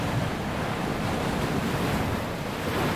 Wave Sound
Captation : ZOOM H6